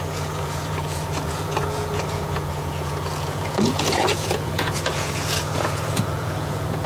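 Several quick squirts from a trigger spray bottle of cleaner onto a cockpit windshield, with a few clicks, about three and a half seconds in, over a steady low hum.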